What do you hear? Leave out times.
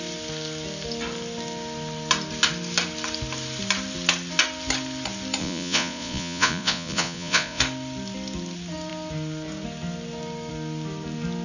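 Minced garlic sizzling in hot oil in a wok, with a steady hiss.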